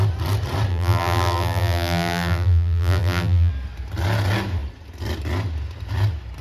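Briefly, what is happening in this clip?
Monster truck engine revving in repeated surges, its pitch rising and falling.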